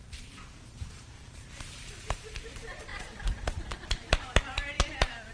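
A run of about a dozen sharp taps or clicks on a hard surface, starting a couple of seconds in and coming faster toward the end, over faint murmuring in the room.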